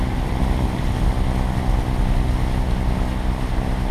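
Sailing catamaran's inboard engine running steadily at low speed while motoring, its hum mixed with wind rumbling on the microphone.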